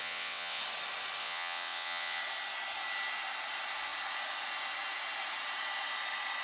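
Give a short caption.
Clicks and rustles of handling.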